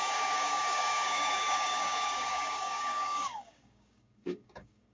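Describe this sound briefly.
Hand-held hair dryer blowing hot air onto a freshly painted fishing lure to heat-set the paint: a steady rush of air with a high whine.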